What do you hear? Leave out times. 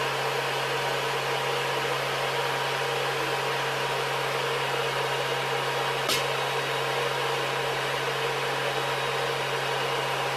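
Steady hum and hiss of a 3D printer's cooling fans left running, with a low drone and a few faint steady tones.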